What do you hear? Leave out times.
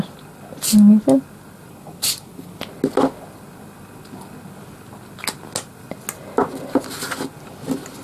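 Art supplies handled on a craft table: scattered clicks, taps and short rustles.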